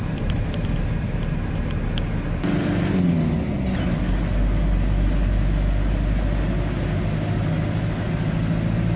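Car engine and road noise heard from inside the cabin: a steady low rumble. About two and a half seconds in, the engine note falls in pitch.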